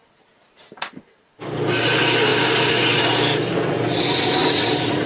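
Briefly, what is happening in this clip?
A few light taps and knocks of wooden parts being handled.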